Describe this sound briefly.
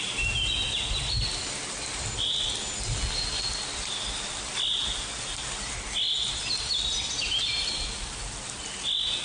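Outdoor animal calls.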